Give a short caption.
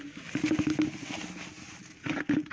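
Handling noises from a plastic tub of birdseed: a few sharp knocks.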